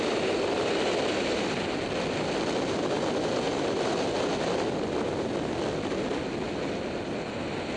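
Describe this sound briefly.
Wind rushing over the microphone of an action camera on a moving motorbike, with engine and road noise blended into a steady roar.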